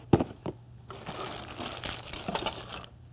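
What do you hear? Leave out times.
Plastic and foil packaging crinkling and rustling as it is handled and moved aside.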